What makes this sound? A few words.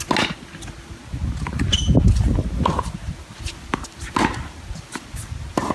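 tennis racket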